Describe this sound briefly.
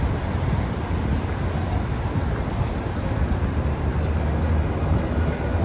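Toronto subway train running: a steady rumble with a deep hum.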